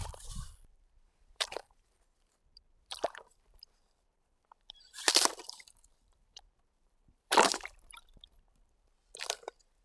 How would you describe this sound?
Sound effects > Other
Crushing small pools of ice 2
Stomping on small pools of ice in the winter in northern Sweden.
winter, frost, cold, snow, ice, crushing